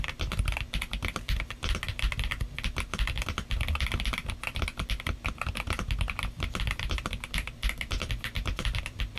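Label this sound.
mechanical keyboard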